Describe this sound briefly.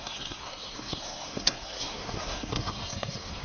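Hoofbeats of a cantering saddle horse on a sand arena: a rhythmic run of dull thuds.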